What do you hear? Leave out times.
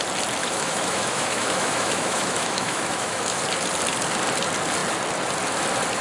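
Steady rain falling: an even, dense hiss with scattered sharper ticks of single drops.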